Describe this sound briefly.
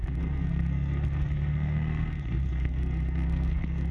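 KTM 990 Adventure R's V-twin engine running under way.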